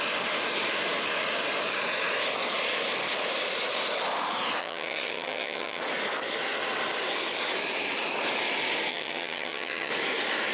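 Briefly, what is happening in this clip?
Gas roofing torch burning steadily and loudly as it heats torch-on bitumen felt for laying.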